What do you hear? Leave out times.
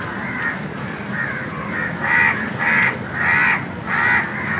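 Crows cawing over and over in a close run of calls.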